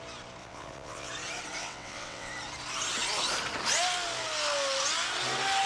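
Traxxas Maxx Slash RC truck's brushless electric motor and drivetrain whining under throttle, building up about three seconds in; while the truck is airborne the whine glides down in pitch and back up. A hard hit at the very end as the truck comes down and tumbles.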